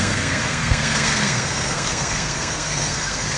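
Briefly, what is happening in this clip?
Pickup truck's engine running as it drives slowly away along a dirt woods track.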